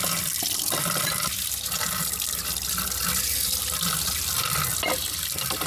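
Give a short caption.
Tap water pouring and splashing onto a rusty steel pipe wrench and the concrete floor below as the wrench is rinsed off.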